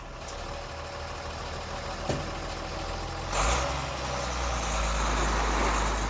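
Iveco Stralis truck's diesel engine running with a steady low rumble, getting louder from about four and a half seconds in. A sharp click comes about two seconds in, and a short burst of noise about a second later.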